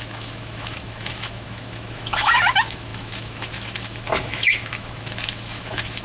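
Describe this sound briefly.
A spoon stirring a thick batter of grated lotus root, vegetables, egg and pancake mix in a bowl: soft scrapes and scattered clicks of the spoon against the bowl.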